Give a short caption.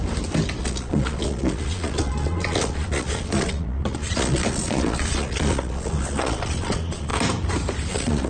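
Snap-off utility knife slitting packing tape on a cardboard box: irregular sharp clicks and taps as the blade and hands work the tape and cardboard.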